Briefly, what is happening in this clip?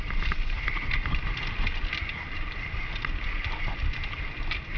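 Mountain bike ridden over a dirt singletrack trail: a steady low rumble of tyres and wind on the microphone, with frequent clicks and rattles from the bike over bumps.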